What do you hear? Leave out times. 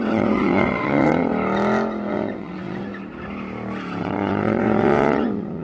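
A pickup truck spinning donuts: its engine held at high revs that bounce up and down in steps while the tyres squeal and scrub on the pavement.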